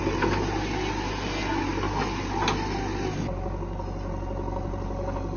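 Diesel engine of a JCB 3DX backhoe loader running steadily while the backhoe works, with a few sharp knocks in the first half. The sound changes abruptly about three seconds in, becoming duller.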